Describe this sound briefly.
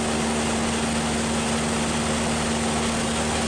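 Maule MX-7's piston engine and propeller running steadily in cruise flight, heard inside the cockpit as a constant drone.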